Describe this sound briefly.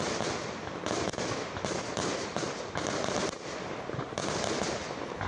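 Fireworks display: rapid overlapping bangs and crackling from aerial shells and crackling stars.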